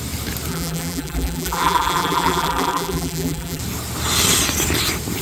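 A person eating soup from a spoon: a breathy slurp or blow lasting about a second and a half near the middle, and a shorter, hissier one about a second later.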